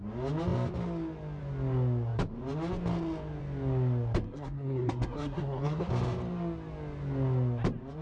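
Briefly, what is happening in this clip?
Sports car engine revved again and again.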